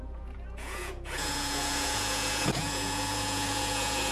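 Cordless drill-driver driving screws through a plastic shelf bracket into a plywood shelf: a short burst, then a longer run of several seconds, a brief stop, and another run near the end, with a steady motor whine.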